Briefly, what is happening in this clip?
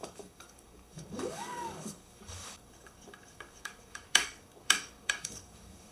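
Screwdriver and plastic fan shroud being handled as the shroud is fitted over a 3D printer hotend and screwed down: soft handling noise.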